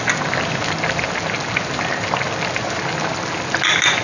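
Vermicelli simmering in water in a metal pot, bubbling steadily with small pops and crackles. A brief sharp clatter about three and a half seconds in.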